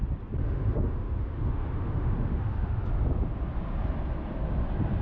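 Steady roar of water jetting from Roosevelt Dam's outlet into the Salt River, mixed with wind buffeting the microphone; it grows louder about half a second in.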